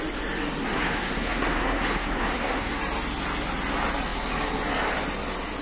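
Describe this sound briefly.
Steady hissing background noise with no distinct events.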